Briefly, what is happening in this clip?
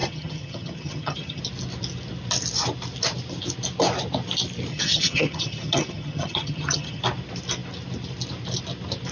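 Close-miked wet eating sounds: sticky clicks, smacks and squelches from chewing spicy-sauced seafood and from gloved hands handling sauce-coated scallops in their shells, over a steady low hum.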